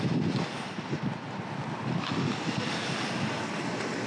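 Outdoor background noise: a steady low rumble of wind on the microphone, with a single faint click about two seconds in.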